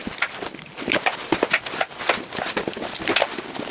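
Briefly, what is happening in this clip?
Hand work on the wiring of an electrical distribution board: cables rustling as they are bent and routed.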